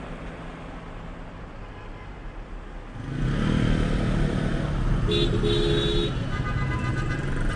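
Busy intersection traffic, with cars and motor scooters passing close. The engine sound grows louder about three seconds in, and car horns honk from about halfway through to near the end.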